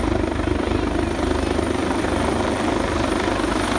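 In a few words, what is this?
helicopter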